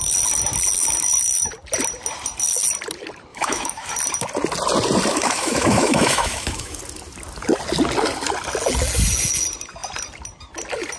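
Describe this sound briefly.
Hooked trout splashing and thrashing at the water's surface during the fight, in irregular bursts.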